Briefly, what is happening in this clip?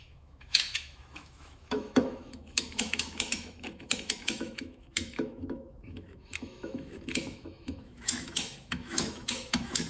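Hand pipe cutter working through 25 mm multilayer (MLCP) plastic-aluminium pipe: many sharp clicks from the cutter's handle and blade, with a rubbing sound as it bites.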